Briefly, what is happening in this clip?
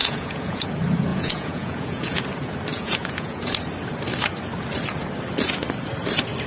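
Kitchen knife slicing small red onions held in the hand: a run of about a dozen sharp, crisp snaps at an uneven pace.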